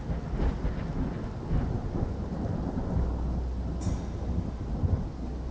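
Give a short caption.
Thunderstorm.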